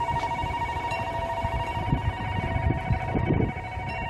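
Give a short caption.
Railway level crossing warning bell ringing steadily with a fast, even pulse, the stronger of its two tones starting a moment in, over a low rumble.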